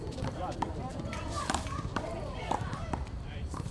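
Rubber handball being struck by hand and smacking off a concrete wall and court during a one-wall handball rally: a series of sharp smacks at irregular intervals.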